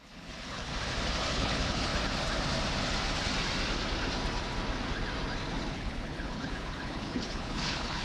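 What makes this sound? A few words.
vehicle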